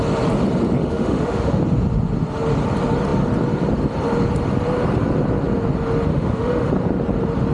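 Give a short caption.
Wind rushing over the microphone during a ride on a Begode Master electric unicycle.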